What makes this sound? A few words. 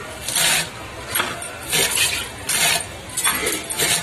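vegetable cutting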